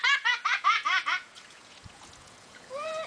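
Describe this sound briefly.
A young child's high-pitched laughter.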